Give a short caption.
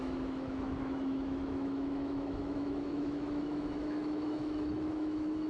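Airbus A320 jet engines running as the airliner rolls along the runway.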